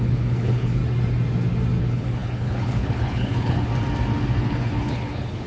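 Room tone: a steady low hum with faint, indistinct background noise, easing slightly near the end.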